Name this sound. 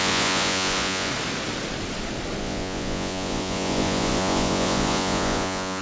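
ocean waves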